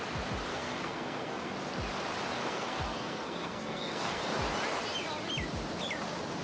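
Gentle surf washing on a sandy beach as a steady rush, with a few short bird chirps about halfway through and occasional low thumps of wind on the microphone.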